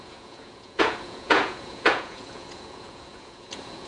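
A woman eating a steamed artichoke leaf, making appreciative 'mm' sounds. There are three short bursts of mouth and breath noise about half a second apart, starting about a second in.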